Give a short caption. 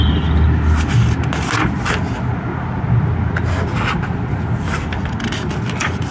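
Pages of a thin-paper notebook being turned and pressed flat by hand: short paper rustles and taps scattered throughout.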